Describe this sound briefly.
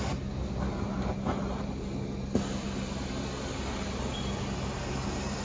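Hot-water extraction carpet-cleaning wand drawn across carpet: a steady loud hiss of spray and vacuum suction over the low hum of the machine.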